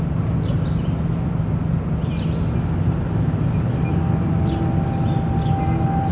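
Outdoor street ambience: a steady low rumble with short bird chirps now and then. A steady held tone comes in about three and a half seconds in.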